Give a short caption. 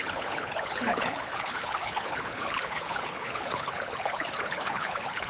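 Small stream trickling over fallen branches and sticks, a steady running-water sound.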